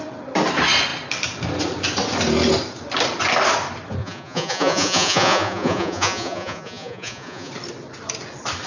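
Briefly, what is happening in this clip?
Kitchen clatter of pots, pans and utensils being handled, a scattered series of knocks and clinks.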